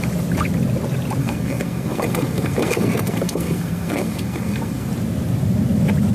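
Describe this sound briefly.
A small sampan rocking at sea: a steady low wash of water and wind under a faint low hum, with scattered light knocks and clicks on the boat.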